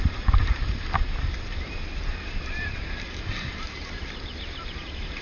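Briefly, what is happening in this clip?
Low rumble of wind and road vibration on a road bike's handlebar-mounted camera, with scattered clicks and knocks from the bike.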